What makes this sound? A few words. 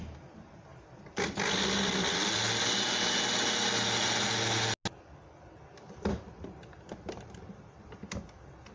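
blender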